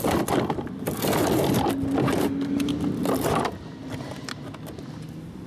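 Plastic wheels of a wheeled trash cart rolling and rattling over a concrete sidewalk, knocking over the joints; the rolling stops about three and a half seconds in.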